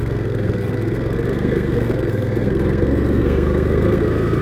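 Motorcycle engine running at a steady pace while the bike rattles over a rough dirt-and-gravel road, picked up by a helmet-mounted microphone. A brief knock at the very start.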